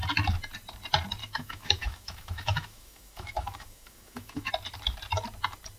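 Typing on a computer keyboard: quick runs of keystrokes, with a short pause about halfway through.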